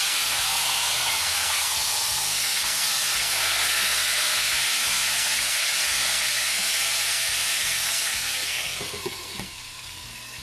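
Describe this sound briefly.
Dried split milkfish (daing na bangus) frying in hot oil in a pan: a steady, spattering sizzle.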